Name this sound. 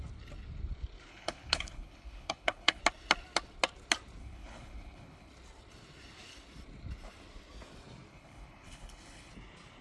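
concrete block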